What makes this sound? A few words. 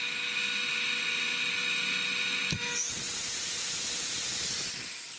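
air compressor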